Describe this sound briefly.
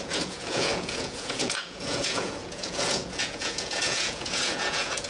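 Rapid clicking, scraping and rattling of metal hardware as the cable and fittings on a box truck's roll-up door spring shaft are worked by hand.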